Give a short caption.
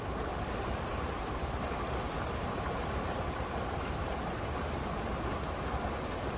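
Shallow creek water rushing over a rock ledge and breaking into white water: a steady, unbroken splashing rush.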